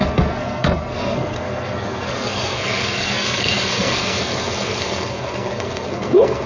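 Kitchen serving sounds: a few clinks of a utensil and dishes, then a soft hissing scrape. A short rising squeak comes near the end.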